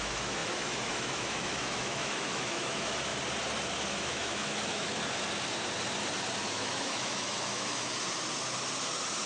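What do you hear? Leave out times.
Subaru WRX STi's turbocharged flat-four running under load on a chassis dynamometer during a power run, with a dense, even rush of noise throughout.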